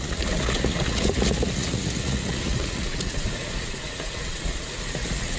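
Commencal Meta AM 29 mountain bike riding down a dry forest singletrack: tyres rolling over dirt and dry leaves under a steady rumble, with irregular knocks and rattles from the bike over bumps.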